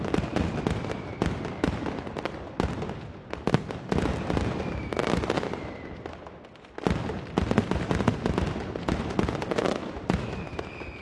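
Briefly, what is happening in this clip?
Mascletà: strings of masclet firecrackers hung on ropes exploding in a rapid, unbroken barrage of bangs.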